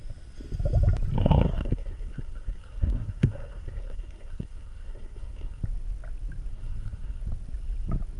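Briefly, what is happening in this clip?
Muffled underwater water noise.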